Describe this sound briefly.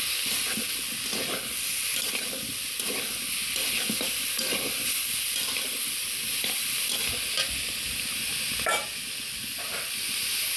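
Cauliflower and fried potato pieces sizzling in hot oil in a karahi while a metal spatula scrapes and stirs them against the pan.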